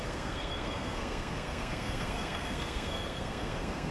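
Steady outdoor background noise, a low rumble with a hiss over it and no distinct events: wind on the microphone mixed with distant traffic.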